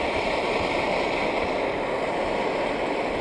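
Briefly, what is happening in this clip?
Camping stove burning under a pot of water at the boil.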